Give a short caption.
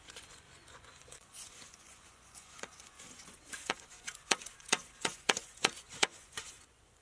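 A knife chopping into a large dried, salted seer fish.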